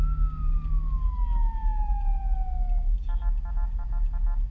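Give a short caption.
Police patrol car siren giving an escort: a spell of rapid pulsing tones.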